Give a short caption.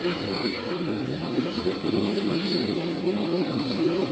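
Boeing 767 jet engines running as the airliner taxis: a steady rumble with a thin high whine.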